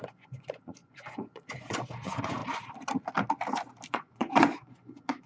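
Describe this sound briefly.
Handling noise of a clear plastic helmet display case and a cardboard box being moved and set down on a glass counter: a quick run of clicks, knocks and taps.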